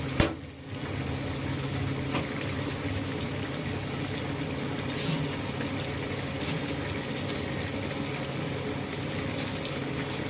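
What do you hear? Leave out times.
Squid adobo simmering in its sauce in a frying pan, a steady bubbling hiss.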